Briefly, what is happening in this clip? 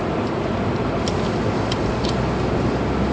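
A car driving slowly, heard from inside the cabin: a steady low engine and tyre rumble with a few faint clicks.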